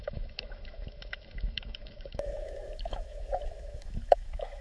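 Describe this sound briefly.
Muffled water sounds, gurgling and sloshing over a low rumble, with scattered sharp clicks throughout.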